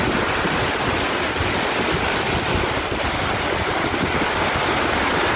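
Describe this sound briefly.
Baltic Sea surf breaking steadily on the beach and over the wooden groynes, with wind buffeting the microphone.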